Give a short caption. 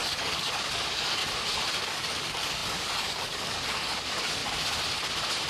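NSW 38 class steam locomotive running under way, a steady loud roar of exhaust and wheels on rail.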